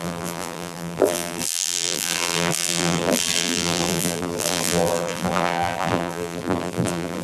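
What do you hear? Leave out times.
Steel longswords clashing in a reverberant hall, in two flurries of sharp blade-on-blade strikes.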